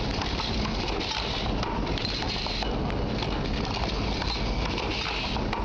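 Automatic plug and wall-socket assembly machine running: a steady, dense clatter of clicks and knocks from its moving parts, with a higher hiss that comes and goes every second or so.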